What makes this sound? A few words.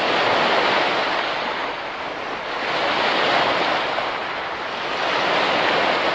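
waves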